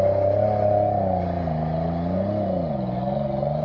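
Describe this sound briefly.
Toyota 4Runner's engine revving hard under load as the lifted truck claws its way out of a mud pit.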